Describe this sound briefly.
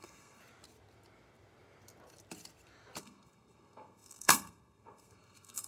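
Scattered short plastic clicks and taps as a toy candy gas pump dispenser is handled, its side crank and base outlet worked by hand.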